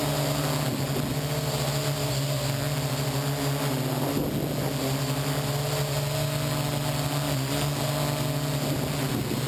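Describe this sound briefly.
Parrot AR.Drone quadcopter's four electric motors and propellers running with a steady hum, heard right up close from the camera mounted on the drone. The pitch steps up and down slightly as the motor speed changes.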